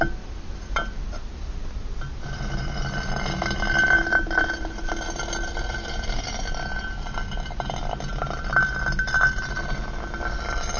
quarry, Marušići, Croatia - void voices - stony chambers of exploitation - sedimented time
the moment I wanted to stream to radio aporee, but connection was too fragile, spoken words, stone and iron